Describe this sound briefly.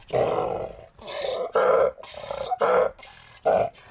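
Donkey braying.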